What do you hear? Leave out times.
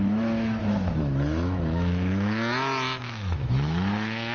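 Off-road 4x4 engine revving hard, its pitch repeatedly climbing and dropping as the vehicle claws up a steep muddy slope.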